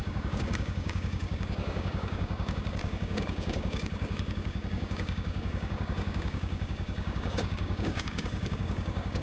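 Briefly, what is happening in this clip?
Motorcycle engine running steadily on a descent down a rough, rocky dirt trail, with scattered short clatters and knocks as the bike jolts over stones and ruts.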